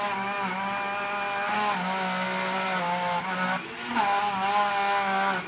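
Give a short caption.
Countertop blender running, blending chopped wheatgrass with water into a green juice; its motor whine wavers up and down in pitch as the load shifts.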